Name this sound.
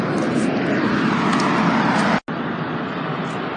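ambient noise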